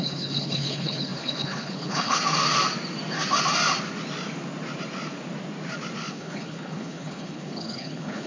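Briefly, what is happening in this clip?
Birds calling.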